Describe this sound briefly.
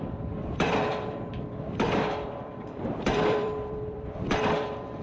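Diesel pile hammer driving a steel H-beam pile.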